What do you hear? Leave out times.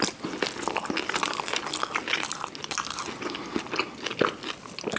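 Close-miked mukbang eating sounds: loud crunchy bites and chewing of a crusty cheese-topped baguette pizza. They come in cut-together stretches with brief silent gaps between them.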